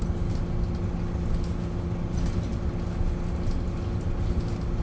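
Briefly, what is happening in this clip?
Scania Higer Fencer F1 Integral electric bus running.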